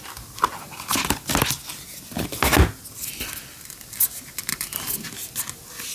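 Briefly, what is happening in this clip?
Cardboard of a smartphone retail box being handled: the lid slid off and the inner paperboard tray lifted out, with scraping and rustling of card.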